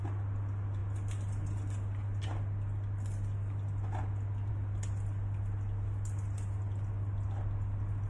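Walnut halves crackling as they are crushed between the fingers and dropping into a steel saucepan of apple filling: scattered, irregular small clicks over a steady low hum.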